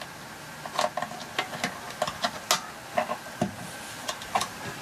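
A dozen or so sharp, irregularly spaced plastic clicks and taps as fingers press decorative hinge-cover clips on a toilet seat and snap them into place.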